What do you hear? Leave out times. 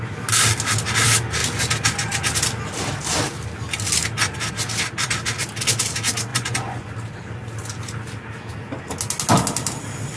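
Coarse salt crunching and rattling as hands spread and press it flat over foil in a frying pan.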